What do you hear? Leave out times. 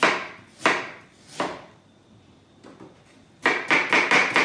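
Kitchen knife chopping an onion finely on a wooden cutting board: a few separate cuts.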